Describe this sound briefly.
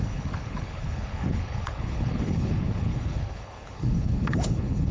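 Wind buffeting the camera microphone.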